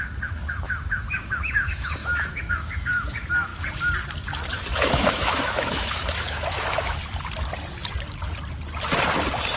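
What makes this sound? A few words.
water splashing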